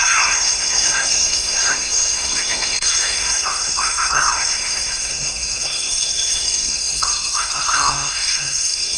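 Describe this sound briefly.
Rainforest ambience.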